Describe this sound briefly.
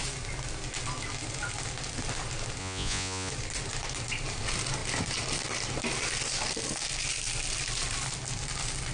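Tempered rice sizzling and crackling in a steel kadai, with a steady low hum underneath.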